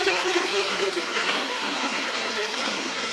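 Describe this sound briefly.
Water pouring steadily into the stainless-steel bowl of a spiral dough mixer, the first stage of mixing bread dough.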